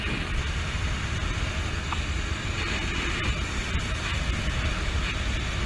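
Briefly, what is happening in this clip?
Honda CB motorcycle ridden at steady speed. Wind rumbling on the camera's microphone covers the road and engine noise, with a faint brighter hiss now and then.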